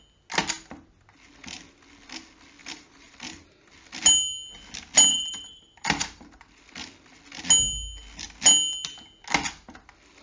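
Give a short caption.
Schubert DRV mechanical calculator worked by its hand crank.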